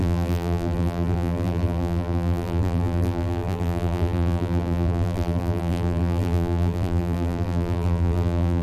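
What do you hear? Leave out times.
Inside a MAN A69 city bus under way.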